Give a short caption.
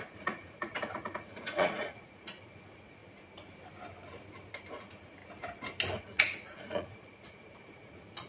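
Plastic parts of a Canon G3060 ink-tank printer being handled and pushed into place inside its open body: scattered clicks and knocks of plastic on plastic.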